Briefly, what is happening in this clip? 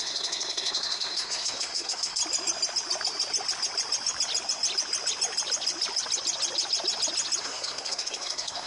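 Songbirds singing without a break: high, rapid chirps and whistled phrases, overlapping.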